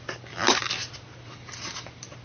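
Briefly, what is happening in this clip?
Small white cardboard box being handled and opened.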